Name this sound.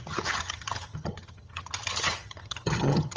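packing paper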